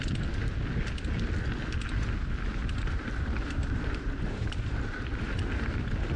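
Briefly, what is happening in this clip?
Mountain bike riding fast down dirt singletrack: wind buffeting the camera's microphone as a steady low rumble, over tyre noise and the clatter of the bike over bumps.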